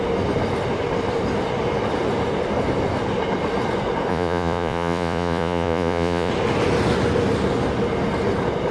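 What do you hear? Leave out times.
Container freight train's wagons rolling past close by: steady noise of the steel wheels running on the rails.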